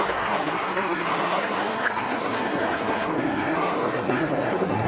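Four US Air Force Thunderbirds F-16 Fighting Falcon jets passing overhead together, their jet engines making a steady, loud rushing noise.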